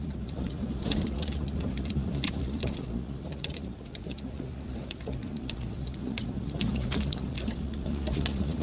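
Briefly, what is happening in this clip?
Four-wheel-drive's engine running with a steady low drone as it crawls over a dry, rutted dirt trail, heard from inside the cab. Constant small knocks and rattles come from the tyres and body going over the bumps, with a few heavier thumps along the way.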